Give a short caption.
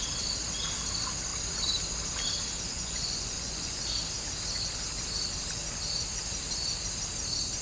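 Crickets chirring steadily in a regular pulse.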